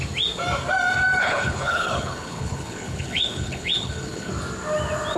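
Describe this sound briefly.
Chickens calling.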